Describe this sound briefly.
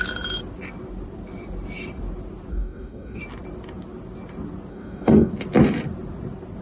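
Light clinks of tableware.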